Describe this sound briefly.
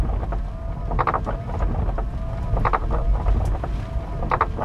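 Heavy thunderstorm rain and wind beating on a semi-truck cab, heard from inside as a steady rumble.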